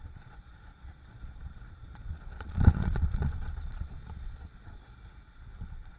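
Wind buffeting the microphone and a steady low rumble of a mountain bike rolling fast down a dirt trail. About two and a half seconds in there is a louder surge of rumble and rattle lasting under a second.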